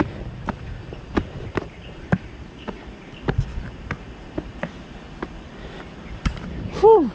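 Footsteps of canvas sneakers on a stone-paved path, sharp steps about two a second. About six and a half seconds in, a short voice sound from the walker that rises and falls in pitch.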